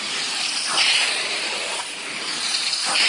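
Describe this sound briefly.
Carpet-cleaning extraction wand pulling air and water through the carpet.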